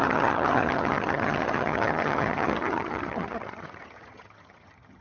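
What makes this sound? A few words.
audience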